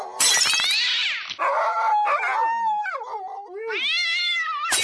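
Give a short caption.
Drawn-out animal yowls that waver and slide up and down in pitch, broken by two short harsh noisy bursts.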